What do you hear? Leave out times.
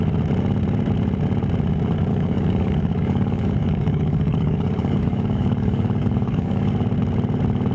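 Demolition derby car engine idling, loud and close, with a steady low rumble that hardly changes.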